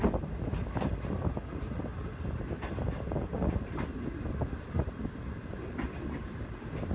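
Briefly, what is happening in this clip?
A conventional Chinese 'green-skin' passenger train's carriages rolling, heard through an open carriage window.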